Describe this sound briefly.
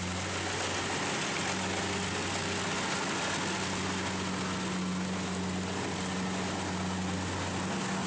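Kubota DC-70 rice combine harvester's diesel engine running steadily under load as it cuts and threshes rice, a continuous low hum with mechanical noise over it.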